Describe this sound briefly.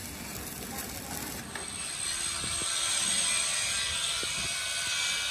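Metalworking machinery in a fabrication shop.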